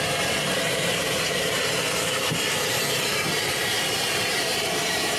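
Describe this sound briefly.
Unrebuilt Bulleid Battle of Britain class three-cylinder steam locomotive 34070 Manston working past.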